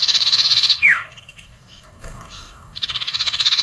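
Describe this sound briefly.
Common iora singing.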